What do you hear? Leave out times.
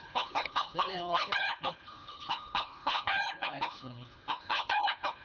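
Chickens clucking and squawking with roosters crowing again and again, the flock stirred up as birds are caught in the pen.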